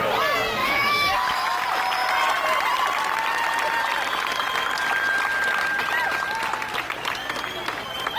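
An outdoor audience applauding: many hands clapping in a dense patter, with crowd voices mixed in. The clapping takes over after about a second and a half of voices.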